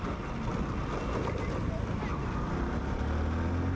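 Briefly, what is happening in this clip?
Wind rushing over the microphone of a moving motorcycle, mixed with the low running of engines in city traffic.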